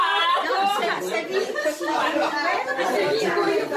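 Several people talking over one another in Italian, lively chatter at a table in a large room, with one woman's voice rising high in an exclamation at the start.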